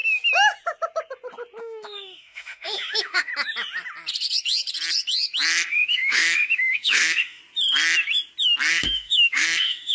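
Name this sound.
duck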